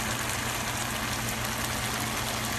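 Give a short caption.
Sweet corn with diced peppers and onions sizzling steadily in a frying pan, with fine crackles and pops of hot fat, over a steady low hum.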